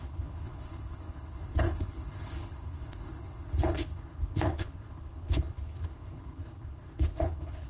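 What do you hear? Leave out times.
Chef's knife dicing raw potato on a wooden end-grain cutting board.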